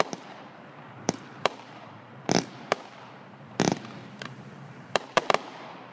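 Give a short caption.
Consumer aerial fireworks launching and bursting overhead: about a dozen sharp bangs at uneven intervals.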